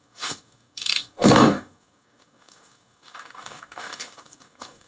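Packaging being worked open by hand: short rustles and rips, with one louder sharp rip about one and a half seconds in, then faint crinkling.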